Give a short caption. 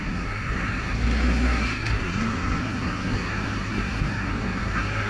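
ATV engine running while being ridden on a dirt trail, its pitch rising and falling with the throttle. The sound changes abruptly several times.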